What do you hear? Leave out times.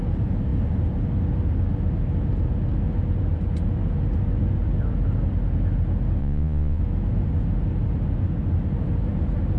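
Airbus A320 cabin noise at a window seat: a steady low rumble of the engines and airflow.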